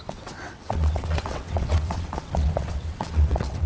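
Quick, irregular footsteps of several people hurrying, with a low steady rumble underneath that starts about a second in.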